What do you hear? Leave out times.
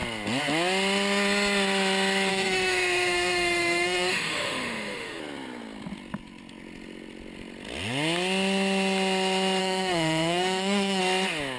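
Scattered crunches and rustles.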